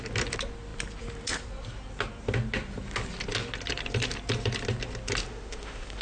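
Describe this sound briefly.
Light plastic clicks and taps from hands and a screwdriver working on an ASUS Strix GTX 1080 graphics card's fan and plastic shroud during disassembly.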